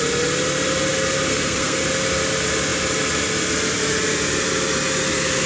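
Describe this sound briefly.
Toyota Land Cruiser 70's engine running steadily at low revs as the truck crawls through deep mud.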